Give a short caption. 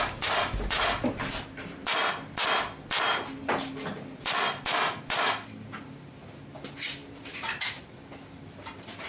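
Hammer knocking hardwood dowels through the glued joints of a timber window sash.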